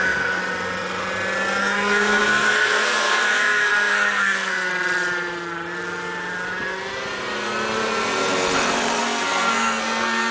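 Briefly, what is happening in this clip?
Raptor 30 radio-controlled helicopter's nitro glow engine and rotors running at flying speed, a steady whine whose pitch swings up and down repeatedly as the model flies past and turns.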